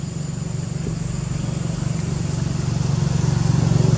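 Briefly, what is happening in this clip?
Outdoor forest ambience.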